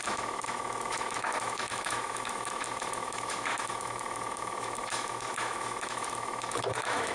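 Vinyl record surface noise from the stylus of a Technics SL-BD20 turntable tracking the groove: scattered clicks and pops over a faint steady tone, with a louder cluster of crackles about six and a half seconds in.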